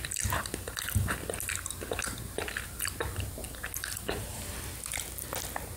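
Close-miked chewing of food: soft, irregular mouth clicks and smacks, growing sparser near the end.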